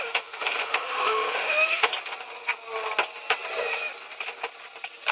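Irregular light knocks and taps of a Hardiflex fibre-cement ceiling board being pushed and fitted into place by hand.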